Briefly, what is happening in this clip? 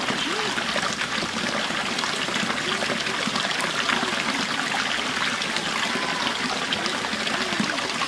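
Freshwater spring water trickling steadily over rocks into a shallow pool, with many small splashes and no breaks.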